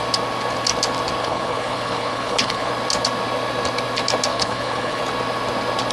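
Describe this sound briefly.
Typing on a Bluetooth computer keyboard: faint key clicks, irregularly spaced, a few at a time.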